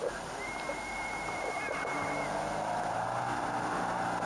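A distant rally car's engine running hard as it drifts on snow, growing louder about halfway through. A few short knocks and a steady high tone lasting about two seconds are also heard near the start.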